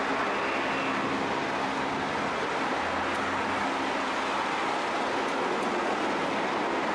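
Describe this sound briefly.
Steady traffic noise from a line of support cars driving past on a wet road: engines and tyre hiss running on without a break.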